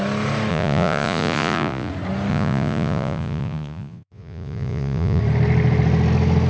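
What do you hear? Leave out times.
Off-road 4x4 engines revving up and down under load as the vehicles climb, in several stretches that break off abruptly.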